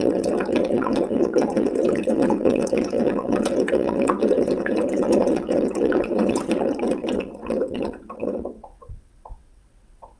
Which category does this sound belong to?
Soundscapes > Other